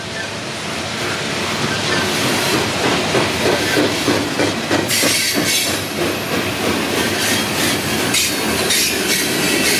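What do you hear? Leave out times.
Loaded coal hopper cars rolling past at speed, a steady rumble with the clickety-clack of wheels over rail joints and occasional faint wheel squeal.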